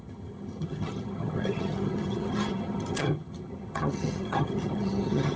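Wooden knocks and taps as a glued wooden box is handled and its joints pressed together on a workbench: one sharp knock about three seconds in is the loudest, followed by a few lighter taps, over a steady low hum.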